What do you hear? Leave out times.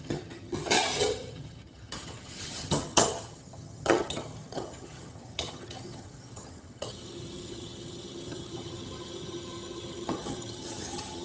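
Kitchen prep sounds from a stainless-steel bowl.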